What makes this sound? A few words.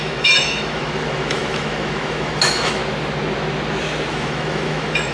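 impact wrench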